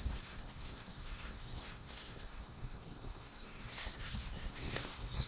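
Steady high-pitched insect chorus, with faint short chirps repeating in the second half.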